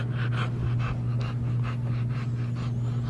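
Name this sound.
dog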